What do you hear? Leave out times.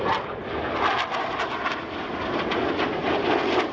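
Jet engine noise from KAI T-50 Golden Eagle jets flying a display pass.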